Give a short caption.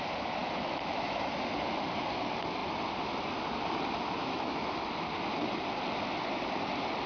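Swollen floodwater rushing in a steady, continuous stream.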